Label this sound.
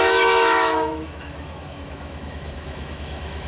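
train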